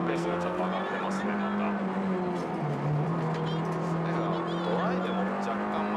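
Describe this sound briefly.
Honda Integra Type R (DC2) four-cylinder engine running hard, heard from inside the cabin.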